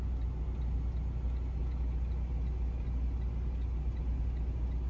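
Semi truck's diesel engine idling, a steady low rumble heard inside the cab.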